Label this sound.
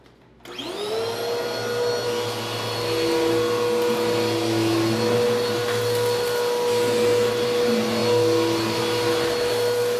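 vacuum cleaner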